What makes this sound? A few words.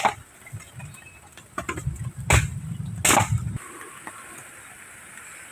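bamboo splitting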